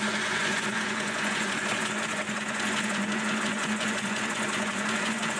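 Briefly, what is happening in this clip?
Nissan L-series straight-six with a home-built crossflow head running with its rocker cover off, the rocker arms and valve springs working in the open: a loud, steady running noise with a constant low hum.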